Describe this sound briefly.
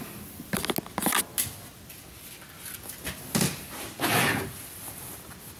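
Cloth rustling as a bonnet's fabric is scrunched and pulled to work elastic through its casing.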